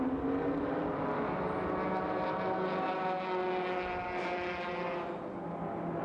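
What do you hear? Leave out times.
Racing sedans' engines running at full throttle around the circuit.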